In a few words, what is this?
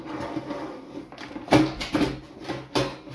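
electric screwdriver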